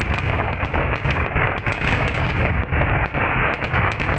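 Aerial fireworks shells bursting in rapid, overlapping succession: a steady barrage of bangs over a continuous rumble.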